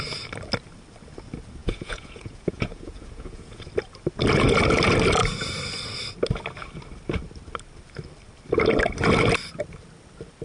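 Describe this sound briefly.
Scuba diver breathing underwater.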